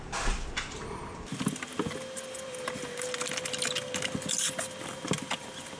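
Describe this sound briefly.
Steel trowel scraping and spreading polymer-modified thinset mortar across a drywall backsplash in quick, repeated strokes, combing it into ridges for setting glass tile.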